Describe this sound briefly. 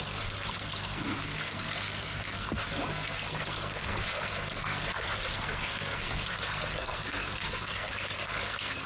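Steady trickle of water running into a fish pond over a low steady hum.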